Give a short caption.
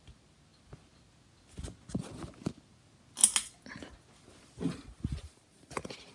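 Irregular rustling and clicking handling noise.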